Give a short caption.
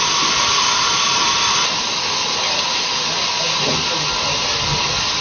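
Steady hiss of steam escaping from a standing LBSCR Stroudley Terrier tank locomotive in steam.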